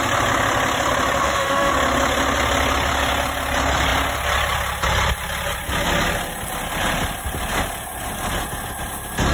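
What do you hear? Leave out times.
A heavy truck's diesel engine running steadily at idle.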